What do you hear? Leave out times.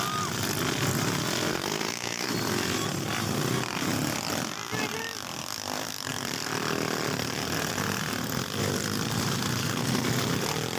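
Several dirt bike engines revving through a race, their pitch rising and falling as they accelerate out of corners. The sound swells louder several times as riders pass close by.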